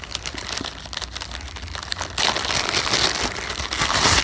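Clear plastic wrapping around a pair of ski goggles crinkling as it is handled and pulled off by hand, louder in the second half and loudest shortly before it stops.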